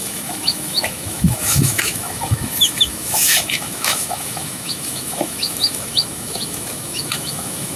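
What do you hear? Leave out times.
Baby chicks peeping: short, high cheeps in quick runs that go on throughout, with a few scattered rustles and knocks.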